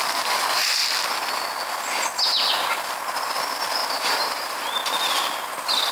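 Small birds chirping in woodland, with a few short scratching bursts from a Deerhound pup digging in soil and leaf litter, the strongest about half a second in.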